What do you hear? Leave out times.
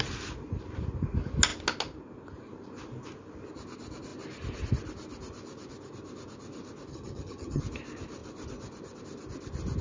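Colour pencils rubbing and scratching across paper as swatches are shaded, over a steady hum, with a few sharp clicks and soft taps of handling.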